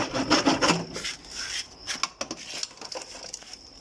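Hacksaw blade sawing through PVC pipe in rapid scraping strokes, stopping about a second in; a few faint scrapes and taps follow.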